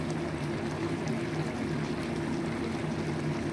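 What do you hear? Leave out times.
Chicken wings simmering in sauce in a nonstick pan: a steady bubbling hiss over a constant low hum.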